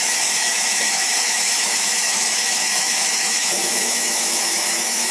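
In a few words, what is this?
band saw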